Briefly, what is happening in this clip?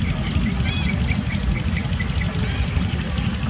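Low, steady wind rumble on the microphone, with a continuous high chirping from small creatures in the grass and trees behind it.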